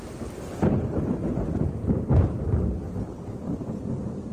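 Thunder cracking about a second in and rolling on as a long, uneven low rumble, over heavy rain pouring down on pavement.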